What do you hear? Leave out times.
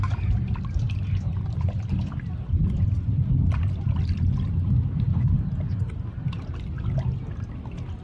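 Water sloshing and splashing in a stainless steel bowl as hands wash raw pork belly slices, with water trickling off the meat as it is lifted out.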